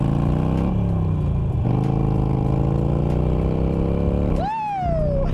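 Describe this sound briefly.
Harley-Davidson Sportster's V-twin engine through aftermarket exhaust pipes, accelerating under way.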